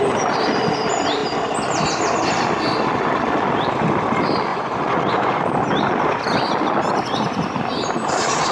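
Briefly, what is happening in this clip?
A vehicle travelling along a hill road: steady road and wind noise, with short high chirps recurring above it.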